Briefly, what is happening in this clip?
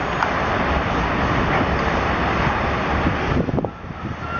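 Boeing 737-700 jet engines (CFM56-7B) running loud during the landing rollout.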